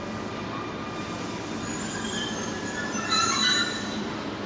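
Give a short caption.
Train rolling slowly into a station with its wheels squealing on the rails: thin high squeals over a steady rumble.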